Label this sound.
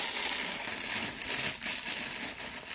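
plastic bag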